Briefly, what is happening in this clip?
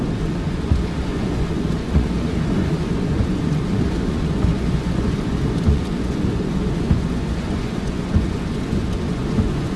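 Car driving on a wet road in the rain: a steady low rumble of tyres and road noise.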